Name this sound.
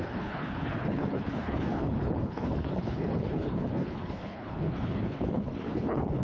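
freight train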